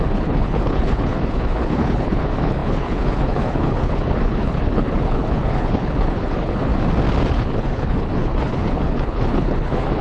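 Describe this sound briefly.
Heavy wind rushing over the microphone on a motorcycle cruising at road speed, with the Triumph Speed Twin 1200's parallel-twin engine running steadily underneath.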